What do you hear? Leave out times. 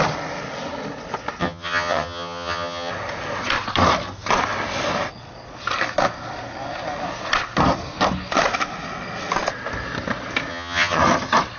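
Skateboard wheels rolling on smooth concrete, with frequent sharp clacks of the board popping, landing and striking the ground and obstacles.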